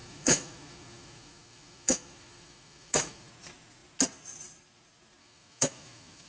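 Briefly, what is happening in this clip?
A stylus tapping on a touchscreen whiteboard's glass: about seven sharp, separate taps at uneven spacing, with near silence between them.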